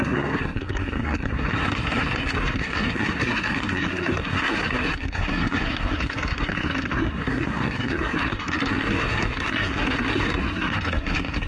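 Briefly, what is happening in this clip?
Quad bike (ATV) engine running steadily on board while it drives a rough dirt trail, with frequent short knocks and jolts from the uneven ground.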